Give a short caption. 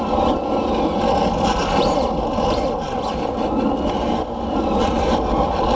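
A 1/10-scale RC drift car driving, heard from its onboard camera: the motor's whine rises and falls with the throttle over a continuous scraping of the hard drift tyres sliding across the smooth floor.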